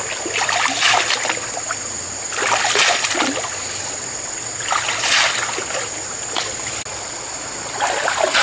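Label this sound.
water splashing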